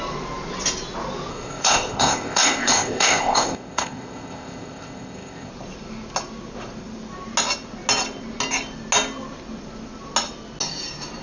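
Steel skimmer clinking and scraping against a steel kadai while stirring small lumps of asafoetida roasting in it. There is a quick run of about six sharp clinks about one and a half seconds in, another run of about five near the middle, and a few lighter ones near the end.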